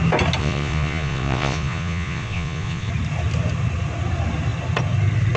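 A few sharp clicks and knocks from hand work on an open Toyota K-series engine as it is turned to bring cylinder one to top dead centre. The loudest come near the start and about four and a half seconds in, over a steady low hum.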